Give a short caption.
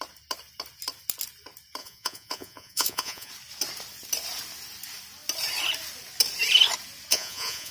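Metal spatula stirring vegetables in a kadai, with irregular clinks and scrapes against the pan, over a steady sizzle of frying.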